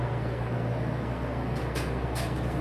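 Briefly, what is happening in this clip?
Steady low hum and rumble of a hydraulic elevator car travelling down, heard from inside the cab.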